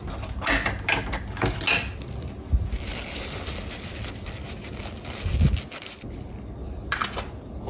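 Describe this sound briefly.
Small sharp clicks and clinks of stainless steel shaker lids and glass spice jars being handled, with a stretch of paper-towel rustling as the lids are wiped dry.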